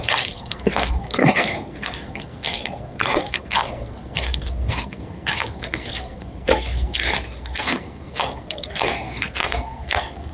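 Footsteps of a person walking on a dirt forest track, irregular soft crunches and scuffs on soil, grass and twigs.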